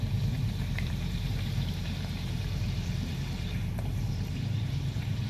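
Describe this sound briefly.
Karanji pastry deep-frying in hot oil in a kadhai: a steady sizzle with bubbling, over a low steady hum that is the loudest part. A few light clinks of a wire spider strainer against the pan.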